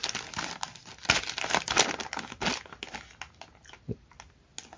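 Thin clear plastic toy bag crinkling as it is handled, a scatter of quick crackles that grows sparser in the last couple of seconds.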